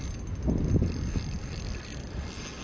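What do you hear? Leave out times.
Spinning fishing reel being cranked to retrieve the line.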